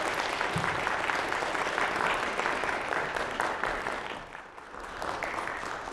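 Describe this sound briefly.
Audience applauding.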